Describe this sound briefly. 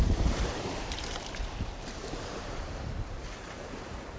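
Ocean surf breaking and washing up the beach.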